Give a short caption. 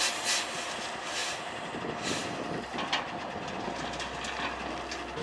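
Tandem-axle dump truck tipping a load of pit run gravel.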